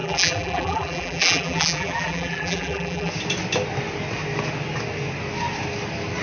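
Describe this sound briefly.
Scattered sharp clicks and knocks of kitchenware being handled.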